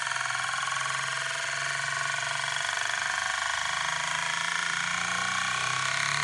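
Euler's disk, a heavy steel disc, spinning down on its mirrored base: a continuous fast whirring rattle as its edge rolls on the glass, the pitch climbing near the end as the disc settles flatter and the wobble speeds up.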